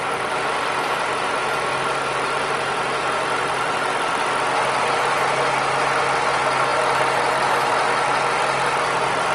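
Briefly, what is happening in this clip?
2007 Dodge Charger SRT-8's 6.1-litre Hemi V8 idling steadily, heard from over the open engine bay, with an Airaid throttle body spacer fitted to its intake.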